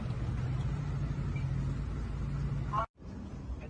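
Steady low motor hum with a constant low tone. A brief fragment of a voice sounds about two and a half seconds in, cut off short.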